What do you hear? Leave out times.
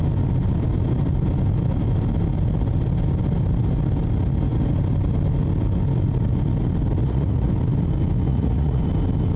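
Airplane cabin noise in flight: a steady, loud rumble with a few faint, steady whining tones above it.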